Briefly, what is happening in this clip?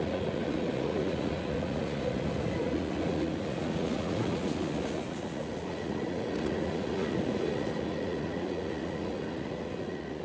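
Diesel freight locomotives approaching with a low engine rumble.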